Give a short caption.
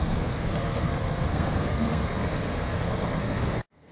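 Steady rush of a mountain stream pouring down a rocky waterfall, loud and close.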